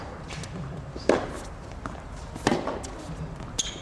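Tennis ball struck back and forth by rackets in a rally: three sharp strikes about a second and a half apart, with fainter knocks between them. A shorter knock comes with a brief high squeak near the end.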